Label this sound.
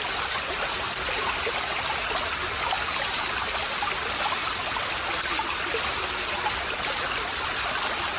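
stream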